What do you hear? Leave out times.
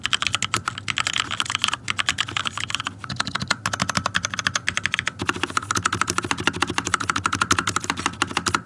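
Fast, continuous typing on a rebuilt budget mechanical keyboard with its O-rings taken off: dense key clacks with a few brief pauses.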